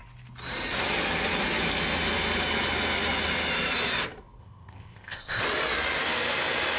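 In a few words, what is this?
drill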